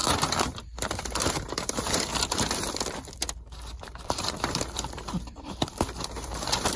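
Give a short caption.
Vapor-barrier sheeting crinkling and rustling irregularly as hands work it around a hole, with sharp crackles now and then.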